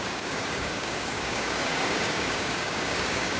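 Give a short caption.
Heavy rain pouring down onto a paved street and puddles, a steady dense hiss.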